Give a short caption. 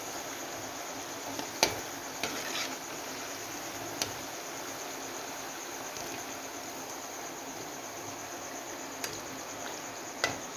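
Oil sizzling steadily as wheat-flour snack discs deep-fry in a metal kadai.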